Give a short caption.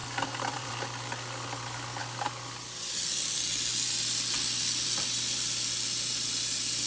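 InSinkErator garbage disposal running and grinding orange peels with the tap running.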